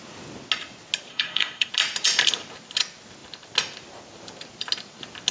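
Light, irregular metal clicks and taps of small bolts, washers and nuts being picked up off a bench and fitted by hand into a corner hole of a metal tank shelf.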